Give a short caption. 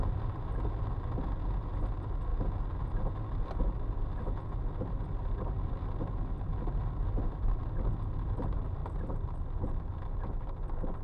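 Car cabin noise while driving in heavy rain: engine and tyres on a wet road.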